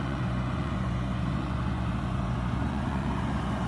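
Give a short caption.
JCB 3DX Super backhoe loader's diesel engine running under load as the front bucket pushes and levels soil.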